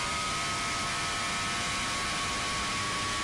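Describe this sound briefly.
Performance catamaran powerboat running flat out and accelerating from about 80 to over 90 mph: a steady engine whine of several tones over heavy wind rush.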